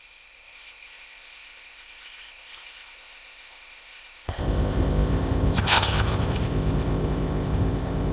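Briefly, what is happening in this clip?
Trail camera recordings. A faint steady high-pitched whine is heard first.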